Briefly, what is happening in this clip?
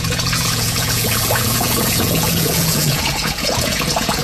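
Water splashing and trickling steadily into a sump pit from the drain-tile inlets.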